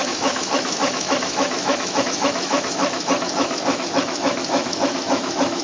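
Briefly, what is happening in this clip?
Thread rolling machine and its vibratory bowl feeder running continuously: a fast, even clatter of strokes with a steady hum and hiss underneath.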